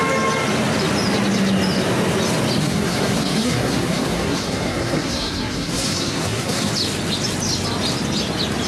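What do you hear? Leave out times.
Busy street ambience: a steady hum of vehicle engines and traffic, with many short, high-pitched chirps scattered over it.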